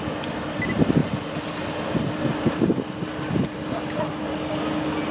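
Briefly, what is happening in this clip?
Car ferry underway, its engines giving a steady low hum. Gusts of wind buffet the microphone with irregular low rumbles, and these are the loudest sounds.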